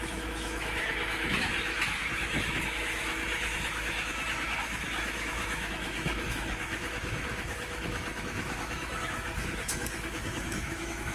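Motorboat engine running steadily under way, over a constant low rumble.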